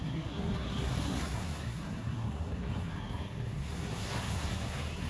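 Small sea waves washing at the shore, swelling twice, with wind rumbling on the microphone.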